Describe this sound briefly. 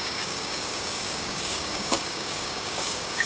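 Insects chirring steadily in the background, one continuous high-pitched tone, with a few faint clicks from the handwork.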